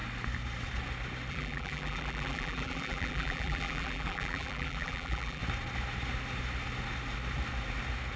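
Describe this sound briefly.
Motorcycle at road speed heard from a bike-mounted camera: wind rushing over the microphone above the steady hum of the engine and tyres.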